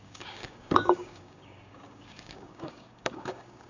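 Handling noises as a plastic fuel jug and its fuel hose are worked by hand: a sharp knock about a second in, then a few light clicks and rattles. The diesel engine is not running.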